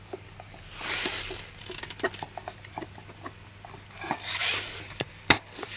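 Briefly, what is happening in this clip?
Hard plastic bicycle baby-seat parts being handled and pushed together as the headrest is fitted onto the seat frame.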